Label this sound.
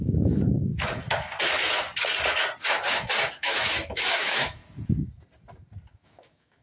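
roof sheet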